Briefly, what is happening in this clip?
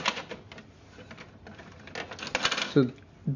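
Plastic clicks and rattles from the paper cassette of an Epson WorkForce Pro WF-4830 as its blue paper edge guide is slid and adjusted, in several short clusters of clicks.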